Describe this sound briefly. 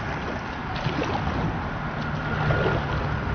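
A kayak being paddled on a river: irregular small splashes and drips from the paddle over a steady wash of moving water.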